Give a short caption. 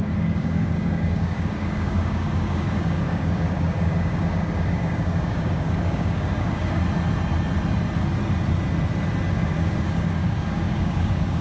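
Helicopter in flight heard from inside the cabin: the rotor and engine run steadily as a dense, fast low throb.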